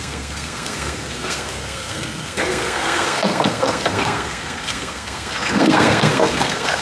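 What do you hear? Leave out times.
Water-soaked cattle feed sloshing in a large round tub as it is stirred with a long wooden pole, in several surges.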